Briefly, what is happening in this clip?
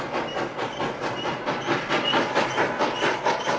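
1917 Baldwin 2-8-0 steam locomotive No. 81 working a passenger train.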